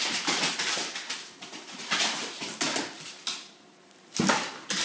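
A puppy scrabbling during rough play, its claws clicking and skittering on a hardwood floor in irregular bursts, with a louder sudden bump about four and a half seconds in.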